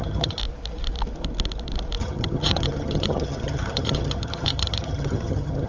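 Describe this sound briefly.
Bicycle riding over rough asphalt, heard through a handlebar-mounted action camera: wind on the microphone and rumbling road noise, with the bike rattling.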